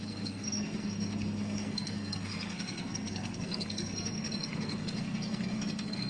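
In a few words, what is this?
tank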